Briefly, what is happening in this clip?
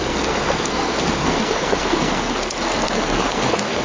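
River water running steadily over a stony bed.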